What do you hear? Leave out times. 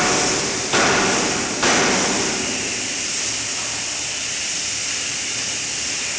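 5-tonne fully hydraulic closed-die forging hammer striking hot metal in the die.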